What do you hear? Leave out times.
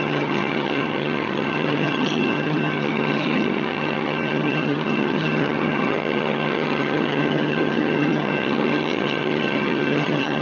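Freight train of autorack cars rolling past: a steady rumble and clatter of steel wheels on rail, with a thin, steady high tone running over it.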